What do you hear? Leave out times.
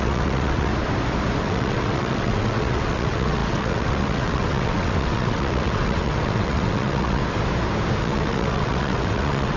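Chicken pieces deep-frying in a large pan of oil over a gas burner: a steady, loud bubbling sizzle mixed with the burner's rush.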